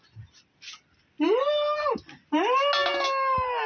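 A woman wailing in grief over someone she takes to be dead. Two long drawn-out cries start about one and a half seconds in: the first rises and falls away, and the second is held longer.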